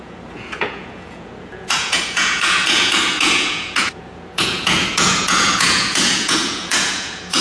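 Quick hammer blows on metal, about four or five a second, in two runs beginning about one and a half seconds in, with a short break midway.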